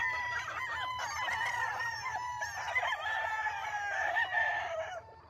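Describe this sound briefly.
Several gamefowl roosters crowing one after another, their crows often overlapping, with a few short gaps between bouts.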